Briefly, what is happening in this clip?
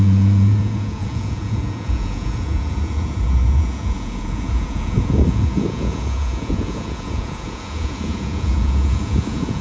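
Light turbine helicopter running on the ground with its rotor turning: a steady engine roar with a thin high turbine whine that climbs slowly in pitch, and uneven low thuds underneath.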